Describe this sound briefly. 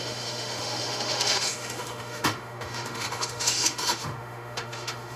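Craftsman benchtop drill press motor running steadily while its bit drills a 1/4-inch hole through steel plate.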